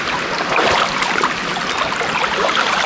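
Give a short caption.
Small creek running over rocks in a shallow riffle, a steady trickling flow.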